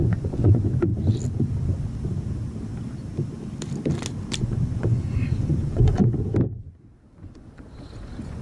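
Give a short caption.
Low rumbling wind and water noise on the microphone, with a few sharp knocks from handling on a plastic kayak.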